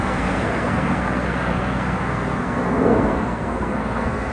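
Road traffic: a steady hum of engines and tyres from passing vehicles, swelling slightly about two and a half seconds in.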